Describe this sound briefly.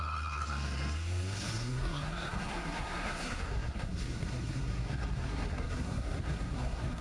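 Car engine at an autocross run: held at steady revs.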